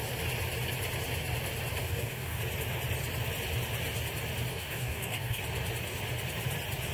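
Farm machinery engine running steadily, a low drone under a constant hiss.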